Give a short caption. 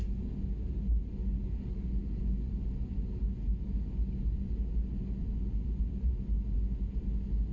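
Steady low rumble with a hum inside the cabin of an Airbus A320neo taxiing, its jet engines at taxi power and wheels rolling on the taxiway.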